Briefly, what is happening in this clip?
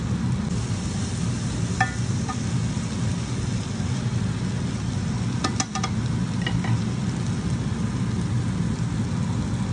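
Cut vegetables and diced boiled potatoes sizzling steadily in a frying pan, over a steady low rumble, with a few faint clicks now and then.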